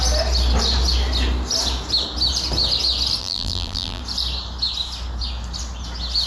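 Small birds chirping continuously, a dense run of short high chirps overlapping one another, with one sharp click about half a second in.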